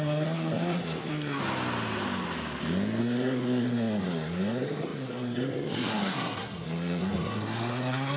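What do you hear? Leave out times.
Car engine revving up and down over and over as the car drifts.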